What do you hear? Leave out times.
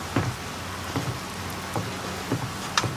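Footsteps climbing wooden porch steps and crossing the porch over a steady hiss.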